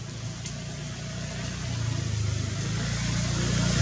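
A low engine hum, growing louder over the last two seconds, with a short faint click about two-thirds of a second in.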